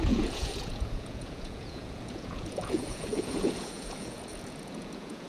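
Stream water running, with wind buffeting the microphone near the start and a few short splashes about half a second and two and a half to three and a half seconds in.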